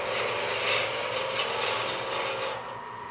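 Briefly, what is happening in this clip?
Spindle gouge cutting a wooden pen blank spinning on a wood lathe at about 1300 RPM, roughing it down toward round.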